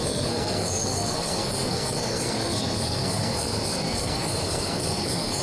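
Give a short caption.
Rainforest insect chorus.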